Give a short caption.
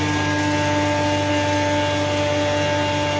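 Porter-Cable benchtop thickness planer running with a high motor whine.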